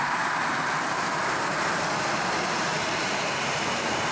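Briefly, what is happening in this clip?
Boeing 737's CFM56 turbofan engines running at low taxi power: a steady jet rush with a high hiss, easing a little as the airliner moves away.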